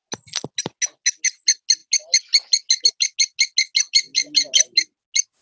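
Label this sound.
bird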